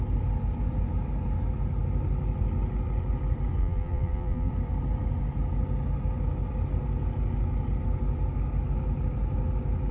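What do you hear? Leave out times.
A boat's engine running steadily: a deep, even rumble with a constant hum above it.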